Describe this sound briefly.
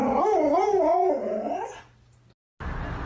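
A husky is vocalising: two short yelping calls.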